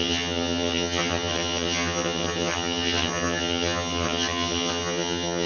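A steady stream of water splashing from a plastic drain pipe onto a metal floor drain grate: the dirty runoff from power-washing the inside of an air conditioner.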